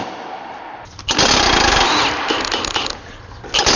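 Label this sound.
air hammer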